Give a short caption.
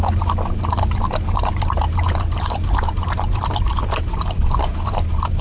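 A dog lapping water from a collapsible bowl: faint, quick wet laps in a steady rhythm over a low steady hum.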